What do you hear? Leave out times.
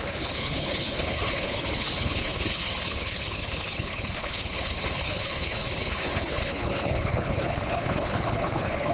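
Homemade circular sawmill running steadily, its large blade ripping a log lengthwise into planks.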